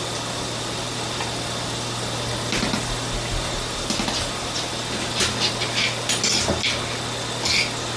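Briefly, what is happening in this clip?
Eggs tapped and cracked against a bowl and the shells handled.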